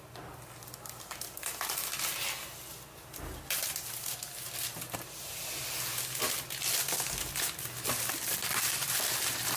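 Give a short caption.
Clear plastic shrink-wrap being peeled off a MacBook Pro box, crinkling and rustling with scattered taps and clicks.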